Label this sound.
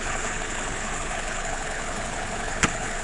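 plastic clip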